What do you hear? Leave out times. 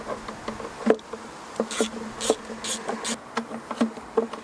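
A flying insect buzzing close to the microphone, a steady wavering drone.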